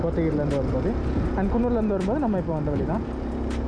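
A man talking, with a steady low motorcycle drone underneath as it rides along a road.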